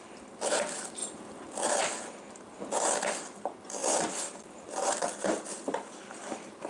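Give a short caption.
Knife cutting an onion on a plastic cutting board.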